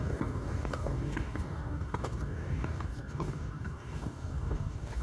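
Kick scooter and footsteps on a concrete sidewalk: a steady low rumble with scattered light clicks and taps, roughly one or two a second.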